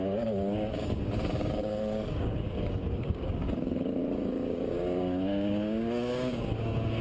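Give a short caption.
KTM 200 EXC two-stroke single-cylinder enduro engine being ridden, revving up again and again in rising sweeps that drop back in pitch at each gear change, between stretches of steadier running.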